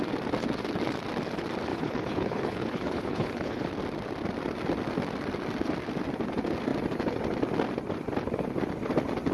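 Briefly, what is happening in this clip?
Wind buffeting the microphone in a steady rush, with a low continuous rumble under it, as when filming from a moving vehicle.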